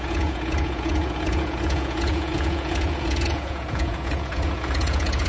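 Massey Ferguson 5245 DI tractor's diesel engine running with a fast, even knocking pulse while the tractor is stuck in deep mud. It surges louder about three and a half seconds in and again near the end.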